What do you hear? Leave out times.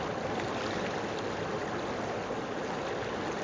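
Steady rushing water, an even wash of sound that does not let up.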